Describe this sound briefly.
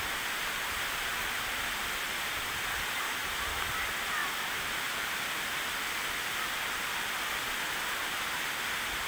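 Yoro Falls, a tall single-drop waterfall, pouring steadily: a constant, even rush of falling water.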